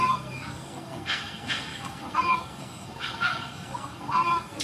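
Chickens clucking in a string of short calls, about one a second.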